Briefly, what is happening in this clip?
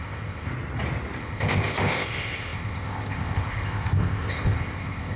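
Automated side-loader garbage truck emptying a recycling cart.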